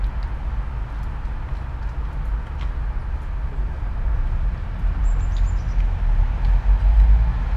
all the mornings of the ... - sept 4 2013 wednesday 07:09
Maribor, Slovenia, 4 September 2013